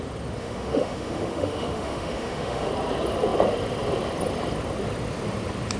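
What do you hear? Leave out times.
Steady low outdoor background rumble.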